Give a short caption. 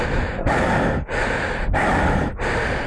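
A person panting hard, about eight loud, rapid breaths in a row, out of breath from straining to lift a heavy loaded motorcycle.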